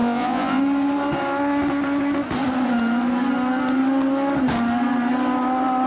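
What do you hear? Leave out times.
Fiat 131 rally car's four-cylinder engine accelerating hard out of a corner. The revs climb after a brief dip.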